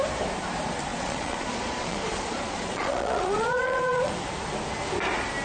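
Siamese cat meowing: the tail of one meow at the start, then a drawn-out meow about two and a half seconds in that rises in pitch and levels off. A short click follows about four and a half seconds in.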